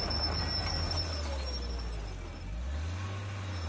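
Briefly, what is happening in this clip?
Heavy diesel earthmoving machinery running under load, a steady low engine drone.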